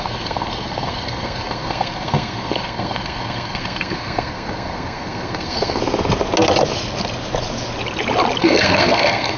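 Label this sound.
water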